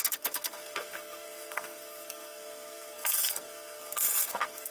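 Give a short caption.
Plywood parts knocking and clattering on a workbench as they are handled, with short bursts from a cordless drill driving screws into them, over a steady hum.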